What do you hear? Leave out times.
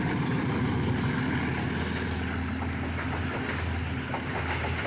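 A diesel locomotive-hauled passenger train passing close.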